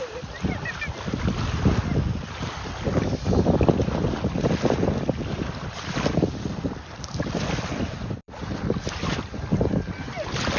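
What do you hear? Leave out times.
Wind buffeting the microphone in gusts over small sea waves washing at the shore.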